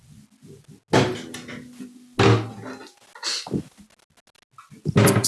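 Acoustic guitar being handled before playing: three sharp knocks, about half a second in, near the middle and near the end, each followed by a brief ringing of the strings. Heard through a video-call connection.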